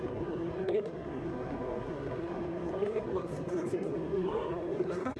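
Boat outboard motor running at a steady, even pitch while under way, over the rush of water from the wake. A few brief snatches of voices are heard.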